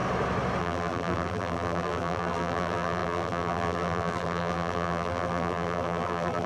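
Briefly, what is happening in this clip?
Diesel train engine running steadily with a loud, even drone that holds one pitch throughout.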